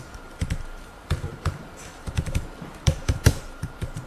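Typing on a computer keyboard: about fifteen key clicks in an irregular run.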